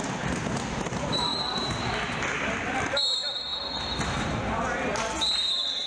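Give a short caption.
A basketball being dribbled on a hardwood gym floor, with voices of players and onlookers.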